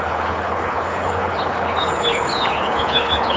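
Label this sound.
birds and locomotive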